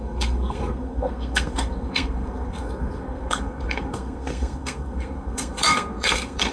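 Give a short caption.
Chewing with small wet mouth clicks.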